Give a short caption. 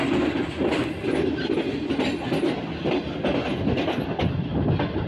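Moving passenger train heard from an open carriage door: a steady rolling rush with the wheels clattering over the track in irregular sharp clicks.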